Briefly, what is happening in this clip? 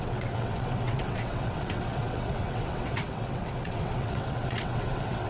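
Scattered small clicks and taps from a wire stripper and wires being handled.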